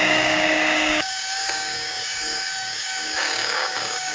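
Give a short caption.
Electric hand mixer beating cake batter. The motor spins up with a brief rising whine.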